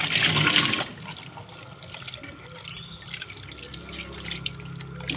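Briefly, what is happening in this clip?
Kitchen tap water running into a metal pot in a sink, splashing as hands rub and rinse pieces of boiled chicken and later vegetables.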